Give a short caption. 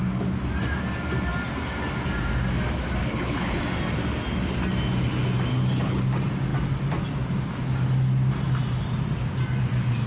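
Workshop background sound.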